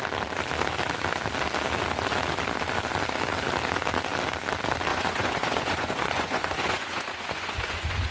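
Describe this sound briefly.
Steady rain falling on a plastic tarpaulin shelter.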